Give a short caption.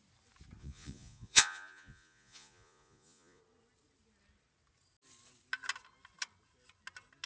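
Metal clacks from a spring-loaded clay pigeon thrower's arm and frame as it is handled and loaded.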